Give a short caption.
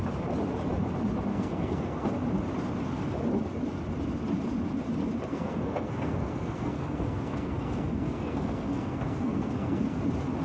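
Diesel locomotive of a Thai local passenger train running steadily along the track: a continuous loud engine and running noise, with wheels clacking over rail joints.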